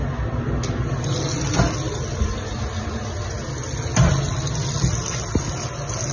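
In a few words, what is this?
sink faucet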